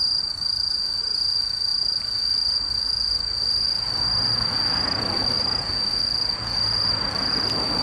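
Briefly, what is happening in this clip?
Crickets trilling in a steady, unbroken high-pitched chorus.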